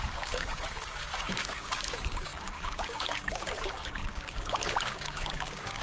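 Water rushing and splashing along the hull of a small sailing canoe yawl under way, with many small crackling splashes and gurgles.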